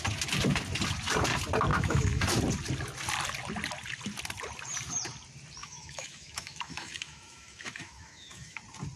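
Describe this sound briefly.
Water sloshing and splashing against a wooden dugout canoe as a gill net is hauled and paid out over the side, with scattered clicks and knocks of the net and wood.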